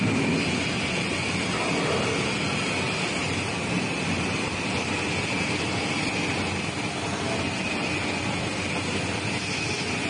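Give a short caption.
MIG welding arcs of an automatic rotary welding machine burning steadily on a turning steel shaft.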